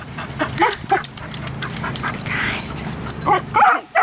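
Dogs giving short yips and barks, a cluster about a second in and another near the end, over a steady low hum.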